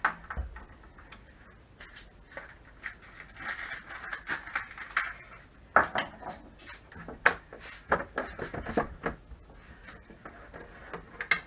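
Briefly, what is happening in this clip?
A hand screwdriver and small metal screws clicking and clinking as the long screws are driven into the Tacx Flux trainer's plastic housing, irregular clicks with a few stretches of scratchy scraping.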